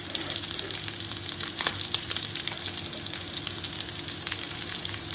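Rice, vegetables and mushrooms sizzling in a frying pan: a steady crackling hiss, with a couple of sharper clicks near the start and about one and a half seconds in.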